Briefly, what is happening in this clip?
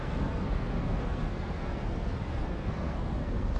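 Steady low rumble of wind buffeting a handlebar-mounted GoPro's microphone, mixed with the tyre noise of an Apollo Explore electric scooter rolling over concrete paving.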